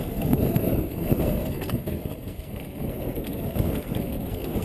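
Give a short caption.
Wind buffeting a helmet-mounted camera microphone while a mountain bike descends a dry dirt trail, with the knobby tyres rolling and the bike rattling over the ground.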